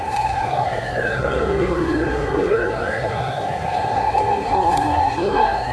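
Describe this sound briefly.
Several fire engine sirens wailing together.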